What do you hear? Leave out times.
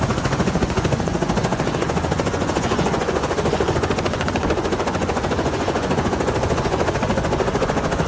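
Robinson piston helicopter's engine and rotor running steadily as it descends vertically to land, with a steady low hum under a broad rush of noise.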